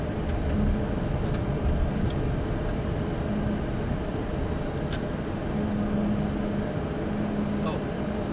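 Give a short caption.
Steady flight-deck noise of a Boeing airliner taxiing slowly at idle thrust: a low rumble of engines and air conditioning, with a few faint clicks.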